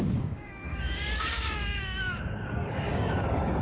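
A high-pitched cry that wavers up and down in pitch for about two seconds, starting just under a second in, followed by a steady low background rumble.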